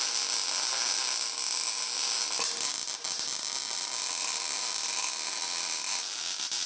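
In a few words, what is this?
welder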